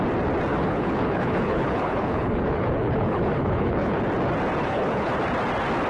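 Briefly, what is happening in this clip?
Loud, steady rush of airflow over the microphone of a camera carried on a Radian RC glider in flight.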